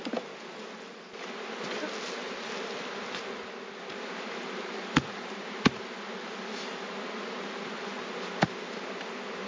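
Honeybees buzzing steadily around an opened hive, with three sharp knocks of hive parts being handled about five, six and nearly eight and a half seconds in.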